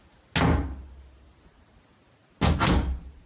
Bathroom Door open close-003
Hotel Room bathroom door open/close
Bathroom, Close, Door, Hotel, Open